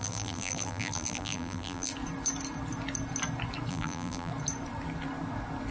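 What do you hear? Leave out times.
A Turkish Angora cat crunching dry kibble from a ceramic dish: quiet, irregular crunches and small clicks, with a few sharper clicks, over a faint steady hum.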